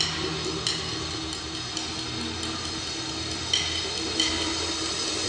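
Dark ambient intro of a doom/death metal track: a low, noisy droning rumble with a few sparse metallic strikes that ring out high, slowly swelling in loudness.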